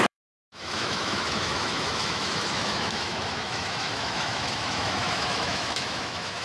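Hail falling steadily onto a lawn and the ground around it: a dense, even hiss of countless small impacts that resumes after a brief drop to silence near the start.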